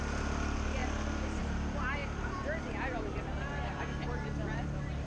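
Two Honda portable inverter generators running together, linked to power a food truck: a steady low hum that slowly grows fainter.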